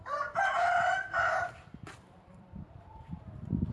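A rooster crowing once: a single loud call lasting about a second and a half, with a short break partway through. A few low thumps follow near the end.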